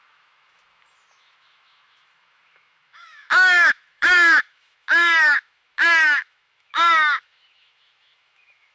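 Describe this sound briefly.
Fledgling American crow begging with harsh, repeated caws. One call.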